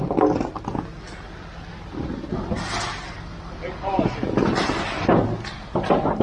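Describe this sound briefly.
Wet concrete sliding down a ready-mix truck's chute and spilling onto the floor.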